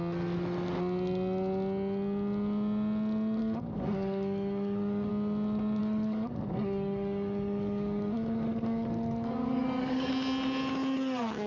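Norton RCW588 twin-rotor Wankel rotary engine at full throttle, heard onboard, revs climbing as it pulls up through the gears with quick upshifts about three and a half and six seconds in. Near the end the revs drop as the throttle closes.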